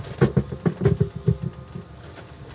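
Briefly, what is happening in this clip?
Low rumble of a vehicle driving on a road.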